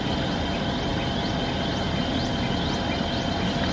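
Steady low rumble of a parked car's engine idling, heard from inside the closed cabin. A faint high chirp repeats a few times a second in the second half.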